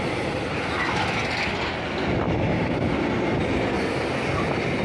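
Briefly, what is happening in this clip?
Container freight train of tank-container wagons rolling past close by: steady wheel-on-rail noise with a couple of brief, high wheel squeals.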